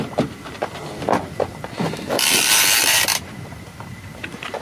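Heavy boat-fishing reel under load from a big hooked skate, with a burst of whirring lasting about a second, midway through. Around it come small knocks and creaks from the bent rod and the aluminium boat.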